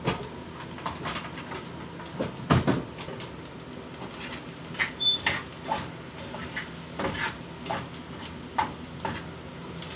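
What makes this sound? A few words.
fork in pan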